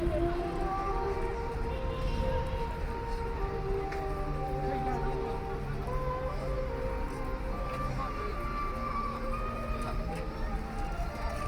At the junction, Traffic Sound, Saxophones, Merchandising voice, Binaural recording, Zoom H6+ Soundman OKM II
Shanghai, China, 23 November 2013, 11:28